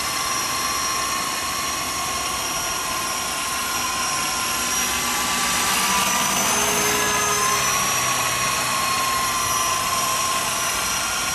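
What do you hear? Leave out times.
Electric radio-controlled model helicopter (Walkera Lama 400 with an EC135 scale body) in flight: a steady high electric-motor whine over the rotor whir.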